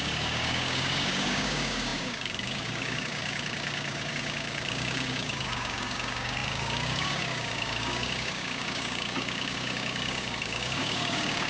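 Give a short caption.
Kubota B8200 compact tractor's diesel engine running under load as its front loader pushes into a heap of soil, the revs rising and falling a little with the work.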